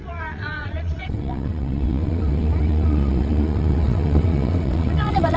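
A moving vehicle's engine rumble with wind rushing on the microphone. It grows louder and fuller about a second in and then holds steady. A woman's voice talks over the start.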